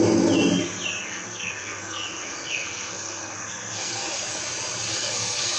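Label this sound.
breathing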